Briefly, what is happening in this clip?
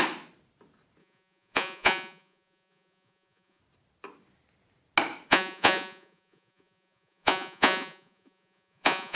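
Mallet striking the handle of a wooden-handled chisel, chopping the waste out of a joint in a wooden frame a little deeper.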